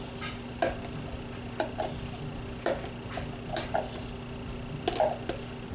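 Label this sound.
stir stick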